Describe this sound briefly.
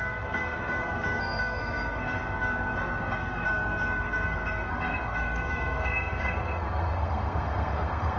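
Norfolk Southern diesel freight locomotive approaching under the low rumble of its engine.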